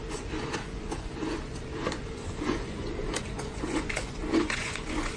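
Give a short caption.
Frozen coloured ice being bitten and chewed: a dense, irregular run of crisp crunches and scraping crackles, many times over, loud and close.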